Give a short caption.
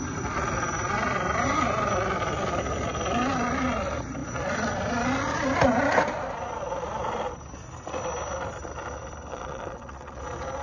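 RC4WD D90 scale crawler's electric motor and geared drivetrain whining, the pitch rising and falling with the throttle as it crawls over rock, with a couple of brief stops.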